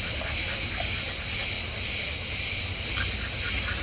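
Steady high-pitched buzzing of an insect chorus, with a low rumble underneath.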